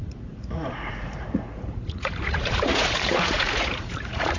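Water splashing beside a kayak, in a cluster of sharp splashes a little past halfway through and a shorter one near the end.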